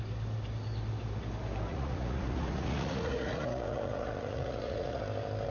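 Songthaew pickup truck's engine running as it drives by on the road, its engine note growing louder and clearer about three seconds in, over a steady low drone.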